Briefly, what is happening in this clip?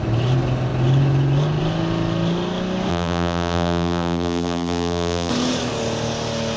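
Turbocharged diesel pulling tractor making a pull.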